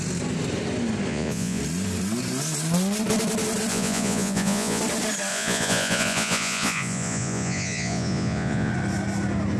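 Turbocharged 1984 Nissan 720 pickup engine revving up and down several times during a drag-strip burnout, the rear tyres spinning and squealing on the wet track.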